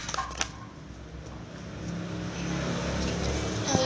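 A low motor-vehicle hum grows louder through the second half, with a few light clicks in the first second.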